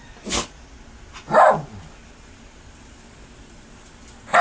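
A dog barking three times, single sharp barks spaced out, the first one softer.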